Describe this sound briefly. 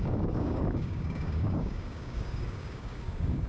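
Wind buffeting a handheld camera's microphone in uneven low gusts.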